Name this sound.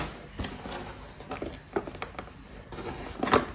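toy packaging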